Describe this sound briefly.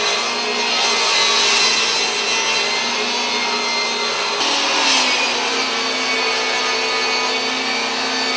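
Ryobi BT3100 table saw running and ripping a board lengthwise against the rip fence: a steady whine over the hiss of the blade cutting wood.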